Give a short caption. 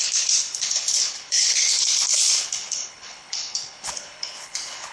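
Loose rhinestones rattling and clicking over a template board as it is tilted and shaken.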